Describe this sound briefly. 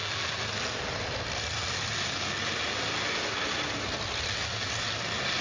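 Engines of several demolition derby cars running together in the arena, a steady dense din.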